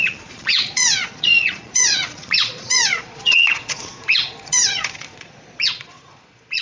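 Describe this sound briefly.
Long-tailed shrike (cendet) calling.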